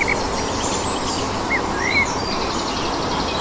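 Outdoor woodland ambience: a steady background hiss with birds calling over it, a few short chirps and a quick trill.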